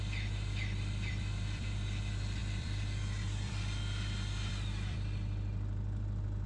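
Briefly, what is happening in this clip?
Diesel engine of compact heavy equipment running steadily at a constant speed.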